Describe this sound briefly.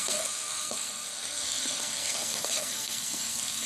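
Soaked rice and red lentils sizzling in hot oil with fried onions in a large metal karahi, while a metal spatula scrapes and clinks against the pan as the mixture is stirred.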